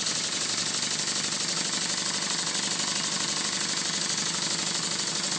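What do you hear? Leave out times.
Stuart Progress model steam engine running on compressed air and driving a belt-coupled dynamo: an air hiss.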